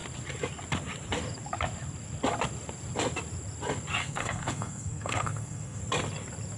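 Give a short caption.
Hand hoe chopping into soft soil, weeding and drawing earth up around young corn plants.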